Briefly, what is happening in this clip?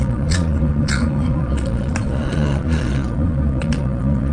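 Biting and sucking at a milk-filled plastic baggie: scattered small crackles and clicks of plastic and mouth noises, over a steady low background.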